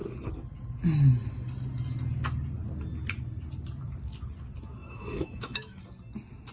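Eating glass-noodle soup: a fork and spoon clink against the bowl several times while noodles are slurped from it.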